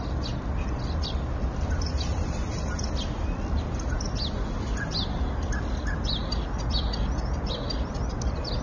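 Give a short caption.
A starling singing a long, continuous run of rapid chirps, clicks and short whistles, over a steady low background rumble.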